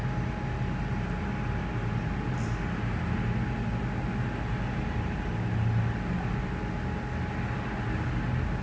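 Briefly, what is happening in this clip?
Steady background noise: an even hiss with a faint constant hum and a low rumble that swells a few times.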